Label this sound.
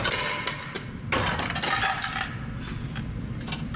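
differential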